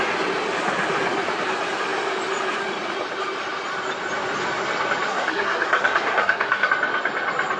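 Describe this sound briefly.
A train passing close by at speed, its wheels clattering rhythmically over the rails.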